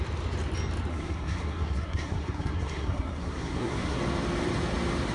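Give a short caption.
Diesel locomotive running down the track. The engine is a steady low drone heard inside the cab.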